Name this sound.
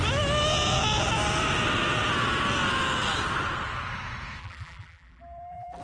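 scream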